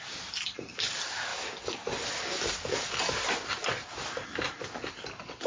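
Close-miked eating sounds: people chewing and slurping food, with wet, squishy mouth noises and a run of short clicks.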